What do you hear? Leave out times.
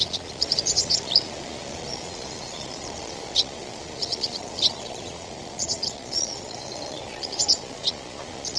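Barn swallows chirping: short, high chirps in quick clusters, over a steady low outdoor rumble.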